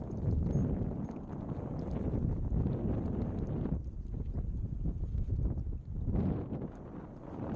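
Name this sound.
wind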